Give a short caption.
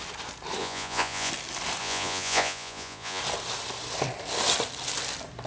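Plastic wrapping and a cardboard box rustling and crinkling as a heavy-duty stapler in a plastic bag is slid out of its box, with scattered taps and scrapes of cardboard.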